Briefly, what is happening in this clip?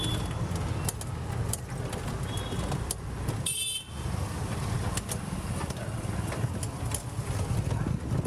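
Street traffic heard from a moving rickshaw: a steady low rumble of the ride.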